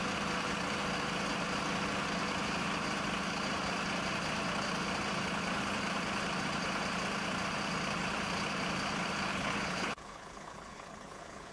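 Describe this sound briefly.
Fire trucks' engines idling steadily at a fire scene, a continuous mechanical drone with a steady hum.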